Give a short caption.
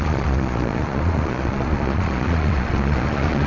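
Steady wind buffeting the microphone of a paraglider pilot's action camera as he glides in low over the landing field, a deep, even rush with no break.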